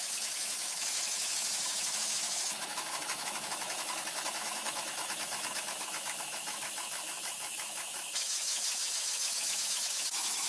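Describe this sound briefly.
Homemade model steam engine's crank, piston and valve gear turning fast, a rapid mechanical clatter with a loud hiss.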